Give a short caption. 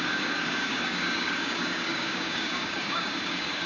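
Steady machine noise of a running PVC roof-tile extrusion line, its motors and blowers running continuously with a few constant high tones over the noise.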